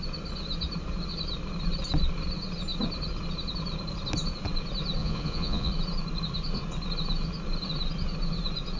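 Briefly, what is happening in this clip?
Outdoor ambience dominated by a steady insect chorus pulsing evenly throughout, with a few short, faint bird chirps and scattered small clicks.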